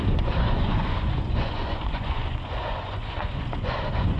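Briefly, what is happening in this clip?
Mountain bike riding fast down a dirt singletrack.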